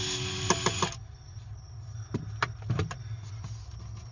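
DeWalt cordless screwdriver running as it backs a screw out of the refrigerator's evaporator coil, stopping about a second in. It is followed by a few sharp clicks and knocks of tool handling.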